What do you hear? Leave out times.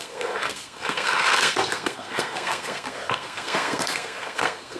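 Cardboard keyboard box being opened and its packaging handled: irregular rustling, scraping and light knocks of cardboard, and crinkling of the plastic bag around the keyboard.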